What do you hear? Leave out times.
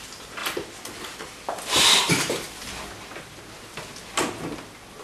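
Cordless drill-driver driving screws into the wall.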